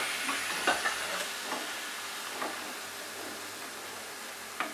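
Deep-frying oil sizzling around bread pakoras as they are lifted out with a slotted spoon, the sizzle slowly fading, with a few light clicks of the spoon against the pan.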